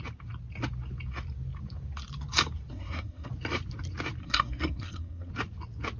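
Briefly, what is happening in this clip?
Close-up mouth sounds of a person chewing a hand-eaten mouthful of grilled tilapia, rice and raw tomato-onion salad: faint, with many small wet clicks and soft crunches.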